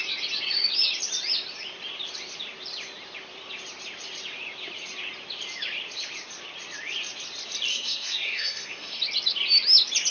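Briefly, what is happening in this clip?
Spring chorus of many songbirds singing at once: dense overlapping chirps, trills and whistled glides, with no one bird standing out.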